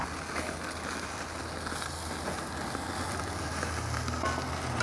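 Ribeye steaks sizzling on the grate of a charcoal kettle grill over flaring coals, a steady hiss with scattered fine crackles. A couple of sharp clicks come near the end.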